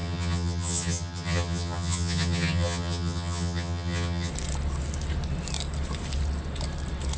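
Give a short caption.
Leopard tortoises biting and chewing sweet potato leaves: scattered sharp snaps and crunches of leaf being torn and chewed, over a steady low rumble.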